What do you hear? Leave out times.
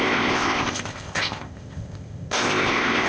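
Dry cat kibble poured from a foil bag into a bowl in three long pours, each a dense rattle of pellets heaping up and spilling over, ending with a sharp click. After the pours it goes quiet apart from a couple of faint ticks.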